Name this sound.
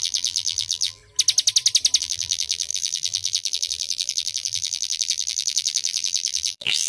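songbird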